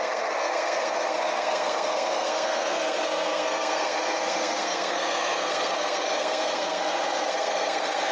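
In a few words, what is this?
RC truck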